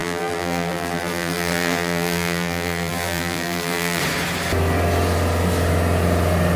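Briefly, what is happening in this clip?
John Deere 325G compact track loader's diesel engine running steadily with a strong low hum as the machine drives, carrying a loaded crate on its forks.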